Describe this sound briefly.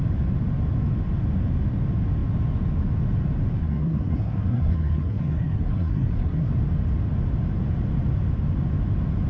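Steady low rumble of jet engines and airflow heard inside the cabin of an Airbus A350-1000 with Rolls-Royce Trent XWB engines, on approach to land. Faint steady tones ride above the rumble.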